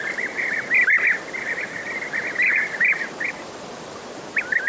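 European bee-eaters calling: many short, trilled calls overlap for the first few seconds, then thin out to a few scattered calls, with a brief run of calls near the end.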